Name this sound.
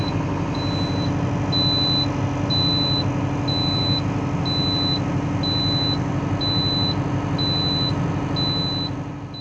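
warning buzzer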